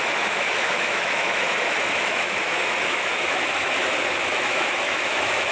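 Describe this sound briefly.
Rushing water of a small rocky waterfall and stream, tumbling over boulders in a steady, loud rush.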